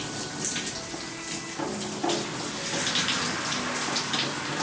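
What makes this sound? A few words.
shower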